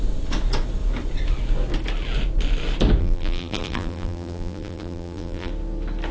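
A series of light clicks and knocks, ending in a heavier thud about three seconds in, then a low, steady droning hum.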